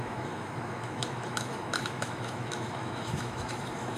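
Eating pudding from a small plastic cup with a metal spoon: a scatter of light clicks and taps, most of them between one and two and a half seconds in, over a steady low hum.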